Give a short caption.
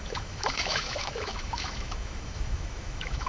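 Water splashing and sloshing as a hooked pike thrashes at the surface beside a small boat. There are a few irregular splashes over a low steady rumble.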